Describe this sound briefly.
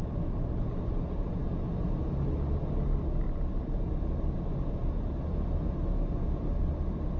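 Car driving at low speed, a steady low rumble of engine and tyre noise heard from inside the vehicle.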